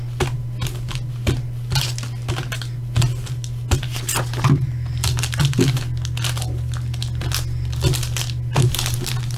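Foil trading-card pack wrappers crinkling and rustling as the packs are handled and stacked, with irregular small clicks. A steady low hum runs underneath.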